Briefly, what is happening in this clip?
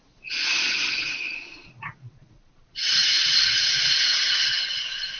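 Deep breathing heard through a microphone during a belly-breathing exercise.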